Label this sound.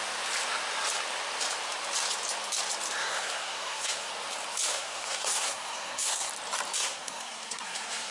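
trailer door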